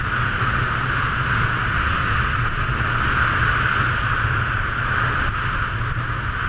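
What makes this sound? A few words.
wind noise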